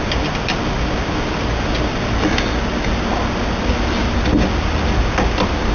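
A handful of light metallic clicks and clinks as the back gears of a South Bend 9A lathe are turned and worked into place by hand, the loudest a little before four and a half seconds in, over a steady low hiss.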